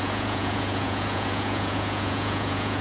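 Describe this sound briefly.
18 HP diesel engine driving a multi-blade plastic and paper grinder, running steadily at constant speed with a strong low hum.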